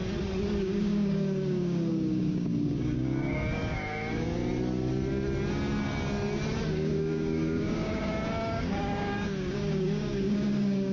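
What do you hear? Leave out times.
Mini racing motorcycle's engine heard onboard at race pace, with wind rush: the engine note climbs hard on the straights and drops away under braking into the corners, over and over through the lap.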